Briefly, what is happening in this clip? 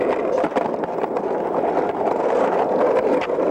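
Skateboard wheels rolling and scraping on rough asphalt blacktop, a steady gritty rumble with frequent small clicks and knocks from the board and trucks as the skater turns and spins.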